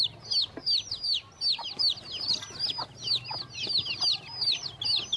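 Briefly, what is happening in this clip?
Baby chicks and ducklings peeping incessantly.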